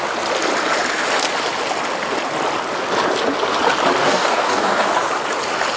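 Sea water washing and lapping in a steady wash.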